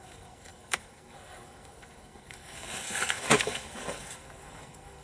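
Dry brush and wood being handled in a pile: a single sharp click, then a couple of seconds of rustling and crackling that peaks in a sharp crack about three seconds in.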